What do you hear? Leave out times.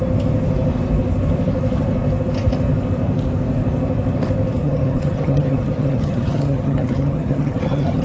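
Yacht machinery running: a steady low rumble with a constant hum, unchanging throughout.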